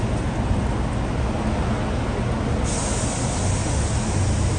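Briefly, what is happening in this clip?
A steady background noise.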